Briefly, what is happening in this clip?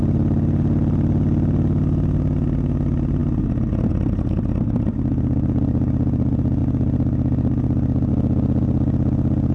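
Triumph Scrambler 1200 XC's 1200 cc parallel-twin engine on the move.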